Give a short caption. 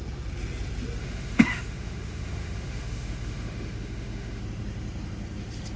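Steady low background rumble.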